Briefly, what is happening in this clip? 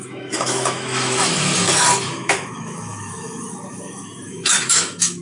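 A metal spoon stirring thick curry in a non-stick frying pan: scattered clinks and knocks against the pan.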